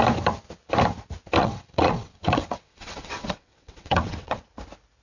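Fuel pump retaining ring on a Honda Civic fuel tank being twisted loose by hand: a string of short scrapes and knocks, about two a second, fading near the end.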